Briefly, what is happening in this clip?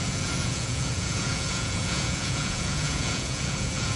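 Welding on a car's exhaust pipe: a steady crackling hiss over a low hum.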